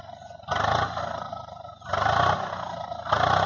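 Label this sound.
tractor engine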